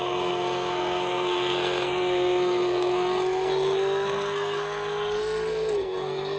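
Car engine held at high revs during a burnout, a steady high-pitched drone that rises slowly, dips briefly near the end and picks up again, over the hiss of tyres spinning on the pavement.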